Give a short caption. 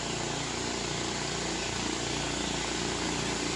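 Motorboat engine droning steadily and growing gradually louder as the boat comes up the river.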